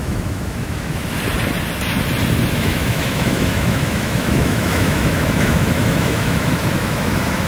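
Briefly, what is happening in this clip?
Shorebreak waves breaking and washing up the sand, a continuous rush of surf with wind on the microphone.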